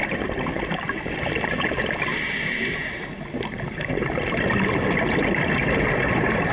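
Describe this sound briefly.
Scuba diver's regulator breathing heard underwater.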